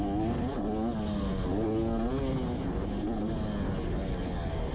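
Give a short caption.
KTM 300 SX two-stroke dirt bike engine being ridden, its pitch climbing and dropping over and over as the throttle is opened and closed through the gears.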